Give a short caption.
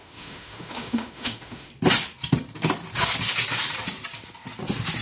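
Cardboard carton and packing pieces rustling and scraping as hands work them out of a large shipping box, with a few light knocks.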